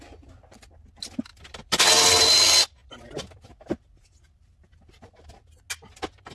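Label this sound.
electric ratchet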